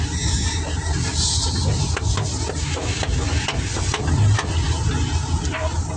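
Steady low rumble with scattered light metallic clicks and knocks of hands and tools working on an opened diesel engine's cylinder head; the rumble cuts off abruptly near the end.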